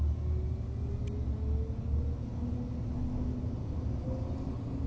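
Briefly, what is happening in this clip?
Electric tram riding on its rails, heard from inside: a steady low rumble of wheels on track.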